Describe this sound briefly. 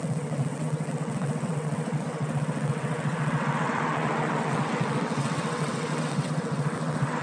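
Harley-Davidson touring motorcycle's V-twin engine idling steadily while stopped in traffic.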